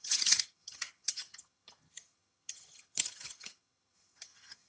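Foil wrapper of a trading-card booster pack crinkling in the hand in several short bursts as the pack is handled and pulled open.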